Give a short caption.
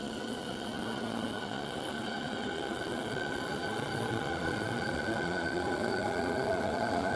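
Electric train sounds at a station.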